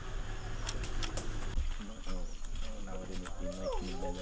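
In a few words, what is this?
speech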